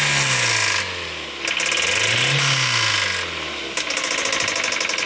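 A car's four-cylinder engine is revved up and back down twice, then settles with a rapid, even knocking. The title hints that the knock is a rod knock, while the owner suggests it might be the cam.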